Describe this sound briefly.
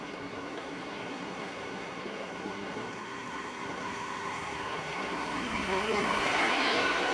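Great Western Railway passenger train running past along the platform, its wheels and running gear rumbling steadily with high squealing tones.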